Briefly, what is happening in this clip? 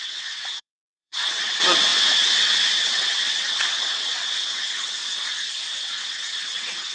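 Steady, high-pitched chorus of insects trilling.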